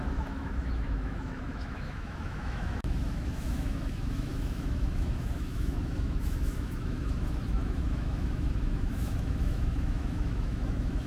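City street traffic: a steady low rumble of passing cars, broken by an abrupt change about two and a half seconds in.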